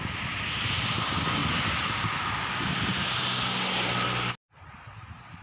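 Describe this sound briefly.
Engine drone growing steadily louder.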